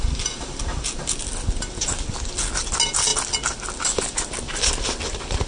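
Guinea pigs biting and chewing soft watermelon: faint, irregular wet clicks and crunches from their teeth, with a brief high chink about two and a half seconds in.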